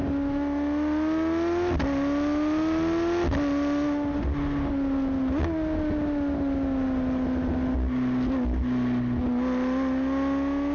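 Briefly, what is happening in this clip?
McLaren 750S twin-turbocharged V8 exhaust under way, a loud steady engine note whose pitch rises and falls.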